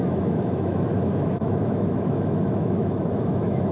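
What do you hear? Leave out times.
Steady cabin noise of a jet airliner on approach, heard beside the wing: a deep rumble of turbofan engine and airflow.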